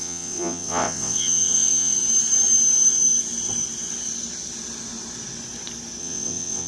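Jensen Model 70 steam engine's boiler bleeding off its remaining steam pressure through the open whistle valve: a thin, high-pitched whistle, louder for about two seconds starting one and a half seconds in, then settling back to a faint steady whine as the pressure dies down.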